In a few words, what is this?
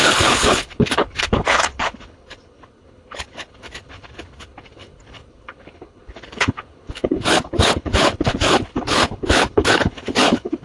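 cordless drill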